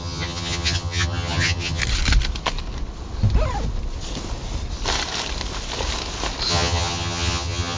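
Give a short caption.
Rustling and crinkling of nylon gear and tent fabric as things are handled, many small crackles over a steady low rumble.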